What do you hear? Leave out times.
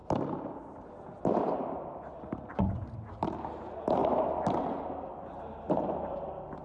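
Padel rally: about eight sharp pops of the ball struck by padel rackets and bouncing off the court and walls, each hit ringing on in a long echo of the big covered hall.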